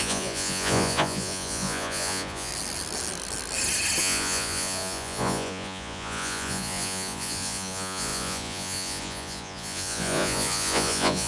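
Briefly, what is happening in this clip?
A spinning reel being cranked, its gears whirring and clicking, as a hooked fish is reeled in.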